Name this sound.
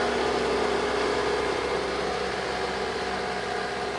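skid steer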